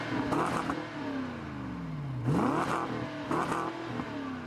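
BMW 645Ci's 4.4-litre V8 revved twice, at the start and again about halfway through, the revs falling away slowly after each blip.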